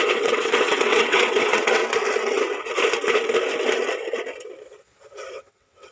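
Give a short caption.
Empty metal tin can shaken hard and rattling fast as a makeshift noisemaker to scare sparrows off ripening rice.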